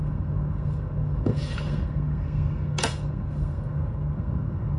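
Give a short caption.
Plastic Thai chess pieces clicking down on the board and sliding across it as they are moved by hand.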